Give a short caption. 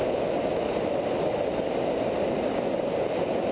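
Steady rushing of airflow over the camera's microphone as a tandem paraglider flies, a loud even noise with no break.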